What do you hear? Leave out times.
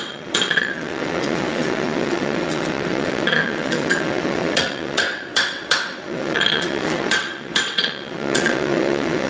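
Blacksmith's hammer striking a red-hot horseshoe on the anvil, bending it into a heart shape. The blows come in quick runs with pauses between them, and the anvil rings briefly on each one. A forge runs steadily underneath.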